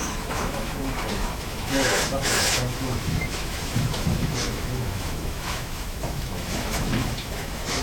Wachendorf, Bruder-Klaus-Kapelle
05.07.2008, 15:30
im inneren der bruder-klaus-kapelle, besucher, geflüster, stille.
Feldkapelle für den Heiligen Bruder Klaus, gebaut von Peter Zumthor, Hof Scheidtweiler, Mechernich-Wachendorf, eingeweiht am 19. Mai 2007.
5 July 2008, 15:30